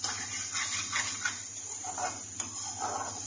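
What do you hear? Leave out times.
Thick onion-tomato masala frying in oil in a pan, with a steady high sizzle, while a metal spatula stirs and scrapes it against the pan, giving irregular scraping and a few sharp clicks.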